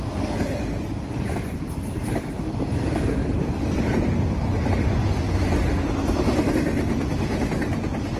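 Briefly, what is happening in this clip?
Double-stack intermodal freight cars rolling past close by: a steady heavy rumble with repeated clacking of steel wheels on the rails.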